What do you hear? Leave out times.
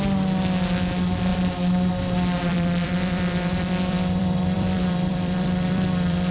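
Blade 350 QX quadcopter's four electric motors and propellers droning steadily, heard close up from the camera on board.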